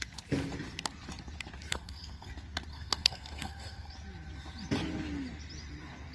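Outdoor background with scattered, irregular sharp clicks, a short call or voice about half a second in and another about four and a half seconds in, and faint bird chirps.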